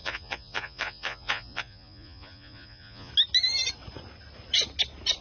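Baby monkey squealing once, short and high-pitched, about three seconds in, after a run of quick sharp clicks at about five a second; a few more sharp clicks come near the end.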